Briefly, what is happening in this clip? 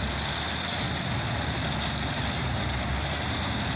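Eschlböck Biber 84 wood chipper and its Steyr tractor running steadily under load, chipping logs and branches fed by the crane, with a steady high whine over the machinery drone.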